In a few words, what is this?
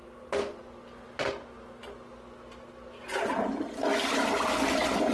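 toilet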